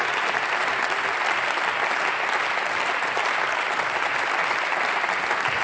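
Steady applause from many parliamentarians clapping their hands.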